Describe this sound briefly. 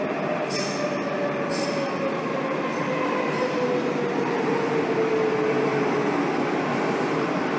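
Madrid Metro 5000-series electric train pulling out of a station, with a steady rumble of wheels on rail.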